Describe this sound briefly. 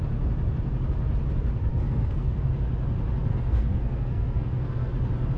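Steady low rumble of a semi truck's diesel engine and road noise, heard from inside the cab while driving.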